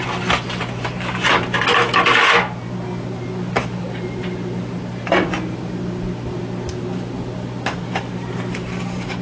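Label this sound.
foil pan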